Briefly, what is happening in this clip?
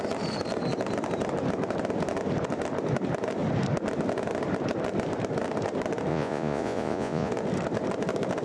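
Fireworks barrage: a dense, unbroken rattle of crackling bursts and bangs.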